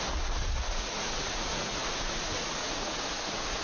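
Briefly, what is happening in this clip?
Waterfall: a thin fall of water dropping from a rock overhang and splashing into a pool, a steady rushing hiss.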